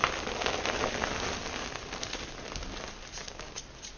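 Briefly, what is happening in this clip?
Hands crushing and squeezing a pile of soft reformed gym chalk into powder: a dense soft crunching full of small crackles, with loose chalk dust falling.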